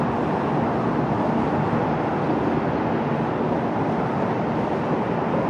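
Distant Cessna TU206F Turbo Stationair's turbocharged six-cylinder engine and propeller droning steadily as the plane climbs away just after takeoff.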